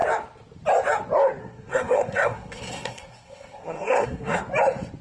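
Dog barking in short bursts: about eight barks in three bunches of two or three.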